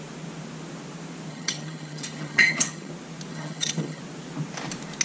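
Irregular light clicks and clinks of small metal hand tools being picked up and handled on a workbench, over a low steady hum.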